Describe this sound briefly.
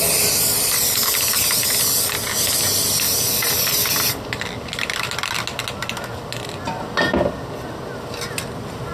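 Rust-Oleum American Accents aerosol spray paint can spraying.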